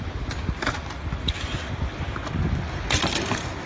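BMX bike riding on a concrete skate park surface over a low, steady rumble of tyres and wind on the microphone, with small rattles. A sharp clatter a little after three seconds in is the bike hitting the concrete on a near-miss tailwhip attempt.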